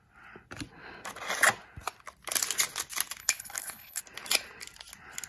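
Foil wrapper of an SP Authentic hockey card pack crinkling and tearing open under the fingers: a run of small crackles and rustles that starts about half a second in and grows busier about halfway through.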